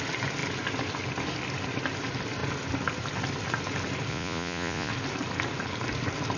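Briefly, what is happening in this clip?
Water boiling in a kadai beneath a perforated steamer plate, a steady hiss with faint bubbling, as momos are set in to steam.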